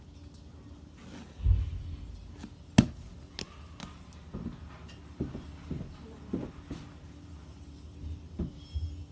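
Hands kneading and handling pandesal bread dough: soft thumps and knocks, with a low thump early and a single sharp click about two and a half seconds in, then a string of short soft knocks.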